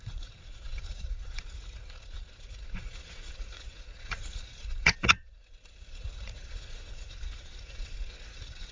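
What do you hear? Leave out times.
Riding down a loose dirt trail: steady wind and rolling rumble on the action camera's microphone, with sharp rattling knocks as the ride goes over bumps.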